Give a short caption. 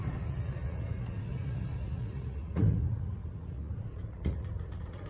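Elevator car travelling.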